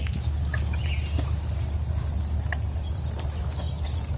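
A songbird singing a fast run of short, high, downward-sliding chirps, about ten a second, for about two seconds, over a faint low steady rumble.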